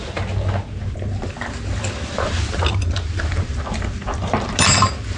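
Labrador retriever eating scattered treat crumbs off the floor: small clicks and chewing noises, with one louder sharp clatter about four and a half seconds in.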